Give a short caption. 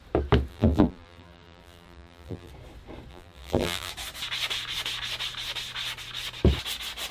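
Hand sanding of a plywood turntable plinth with a sanding sponge.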